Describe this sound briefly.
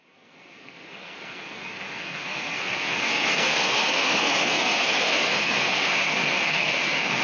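Hokutosei sleeper express, a locomotive-hauled blue train, passing close beneath.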